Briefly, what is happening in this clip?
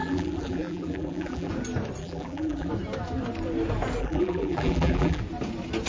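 People talking in a crowded passenger car that carries them up the hill.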